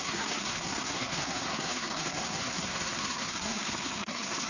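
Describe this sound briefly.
Navy MH-60 Seahawk helicopter running on a carrier flight deck, rotors turning: a steady turbine and rotor noise.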